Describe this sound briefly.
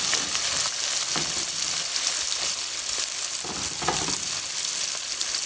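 Sliced onions sizzling loudly in hot cooking oil in a steel karahi: a steady frying hiss and crackle, broken by a few soft thumps as more onion slices drop into the pan.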